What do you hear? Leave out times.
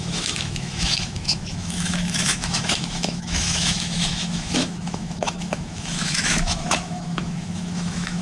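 Carving knife slicing basswood in short, irregular cuts: crisp snicks and small cracks as chips come away, over a faint steady low hum.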